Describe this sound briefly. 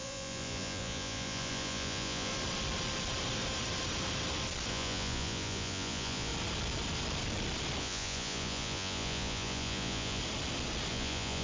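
Electric motor and propeller of a Mini Skywalker FPV foam plane spinning up.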